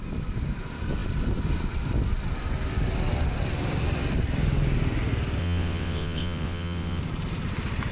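A motorcycle's engine running at a steady cruise, with wind rushing over the microphone on the moving bike.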